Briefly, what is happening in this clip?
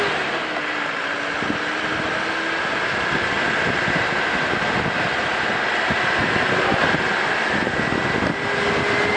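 Motor vehicle's engine pulling through the gears.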